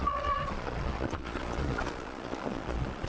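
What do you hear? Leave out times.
Wind buffeting the microphone while a mountain bike rolls over loose rock, its tyres crunching and the frame rattling, with a few sharp knocks from rocks.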